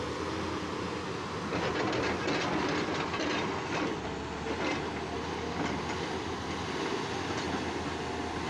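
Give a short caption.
Hyundai 450 crawler excavator's diesel engine running steadily.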